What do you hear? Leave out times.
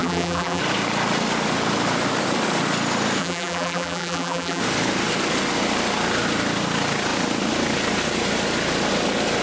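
Eurocopter EC155B helicopter's twin turboshaft engines, five-blade main rotor and Fenestron tail rotor running loud and steady as it hovers low over the pad and sets down on its wheels.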